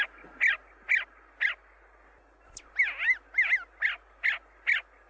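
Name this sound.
bird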